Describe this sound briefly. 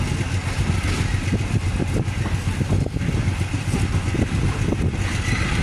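Moving diesel-hauled passenger train heard from a coach window: a steady rumble of wheels on rail mixed with wind noise, the locomotive's engine running up ahead.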